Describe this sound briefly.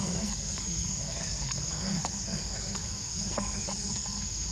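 Steady, high-pitched drone of an insect chorus.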